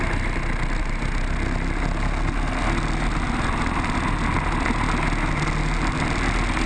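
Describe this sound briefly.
Briggs & Stratton four-stroke kart engine running at racing pace, heard close up from a kart-mounted camera. The engine note rises and falls through the corners.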